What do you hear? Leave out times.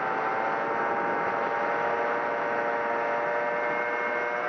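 Honda PA50II Hobbit moped's small two-stroke engine running steadily while riding, with its pitch wavering briefly a few times.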